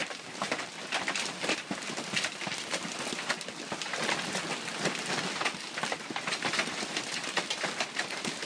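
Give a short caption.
Heavy hail pelting a lawn and the trees around it: a loud, steady rush of countless small impacts.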